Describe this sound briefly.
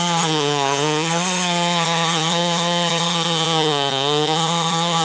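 Jonsered 49SP two-stroke chainsaw with an 18-inch bar running flat out while cutting tamarack.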